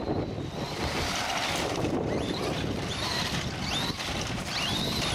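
Traxxas Stampede 4x4 VXL RC monster truck's brushless electric motor whining, rising and falling in pitch several times as the throttle is worked, under a heavy rumble of wind on the microphone.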